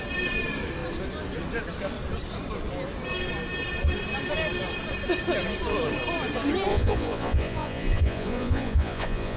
l'viv, prospekt svobody - sunday walk across the boulevard
the odd sounds at the final part of the recording are actually coming from traffic lights